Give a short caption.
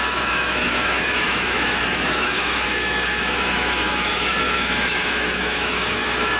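A sawmill saw on an industrial cutting line is cutting through a squared log.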